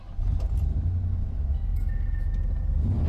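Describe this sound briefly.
Ford F-150's 5.0 V8 starting.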